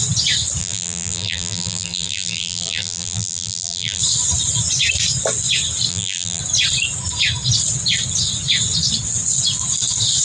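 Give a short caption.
Small birds chirping.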